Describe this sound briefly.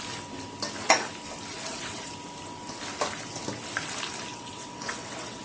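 Wet squelching of hands kneading chicken pieces in a thick yogurt, onion and spice marinade in a stainless steel bowl, with a few sharp clicks against the bowl. A faint steady high tone runs underneath.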